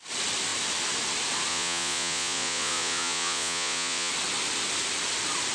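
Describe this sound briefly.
Waterfall's falling water: a loud, steady rush.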